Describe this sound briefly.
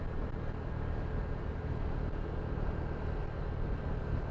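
Motorcycle engine running on the move, under a steady rumble of wind and road noise.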